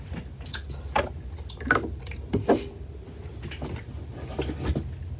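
A person chewing candy, with scattered small mouth clicks and a few soft noises over a low steady hum.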